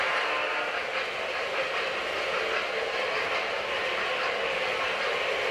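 O-scale three-rail model freight train rolling past, a steady running noise of its metal wheels on the track.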